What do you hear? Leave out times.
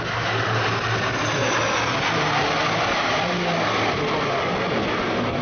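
High-speed special operations boats running at full speed, a steady low engine drone under the rush of water and spray from their hulls and wakes.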